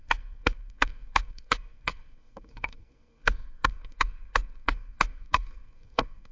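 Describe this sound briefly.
A wooden baton strikes the spine of a bushcraft knife to split short green sticks on a stump.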